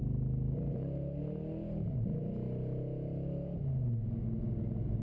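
1971 Chevrolet Monte Carlo's V8, heard from inside the cabin, accelerating away. Its pitch rises, drops about two seconds in as it shifts up, and rises again. It settles into a steady cruise about four seconds in.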